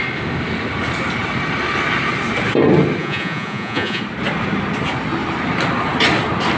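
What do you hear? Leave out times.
A QEP 50-inch manual rail tile cutter scoring a large ceramic tile: its scoring wheel scrapes across the glaze in several noisy strokes.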